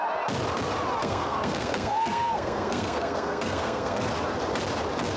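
Festival fireworks going off: from about half a second in, a dense run of sharp bangs and crackle over the voices of the watching crowd.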